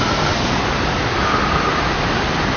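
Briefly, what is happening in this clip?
Steady rushing of the large Bairadi waterfall heard through the forest.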